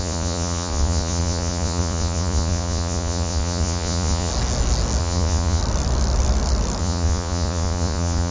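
Outdoor ambience of riding a bicycle through a neighborhood: a steady low rumble under a steady high hiss.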